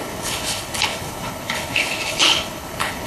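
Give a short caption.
Tarot cards being drawn from the deck and laid down on a table: a scattered series of sharp clicks and snaps.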